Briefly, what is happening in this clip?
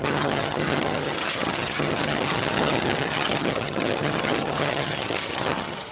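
Pangu Fireworks 'Juicy Heaven' consumer cake firing.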